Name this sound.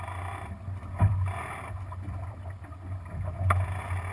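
sailboat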